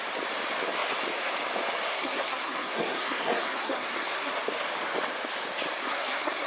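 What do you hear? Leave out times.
Steady rush of wind and sea water, with scattered small splashes and ticks.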